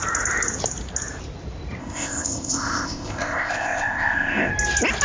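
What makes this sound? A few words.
animal call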